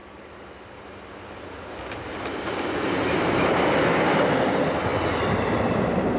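Class 628 diesel multiple unit passing close by at speed: its engine and wheels on the rails grow louder as it approaches, are loudest about three and a half seconds in, then fade as it moves away.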